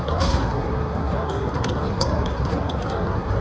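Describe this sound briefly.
Outdoor basketball court ambience.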